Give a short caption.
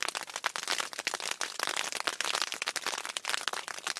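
Sleet and ice pellets hitting the fabric of a pop-up hunting blind: a dense, steady crackle of tiny hits.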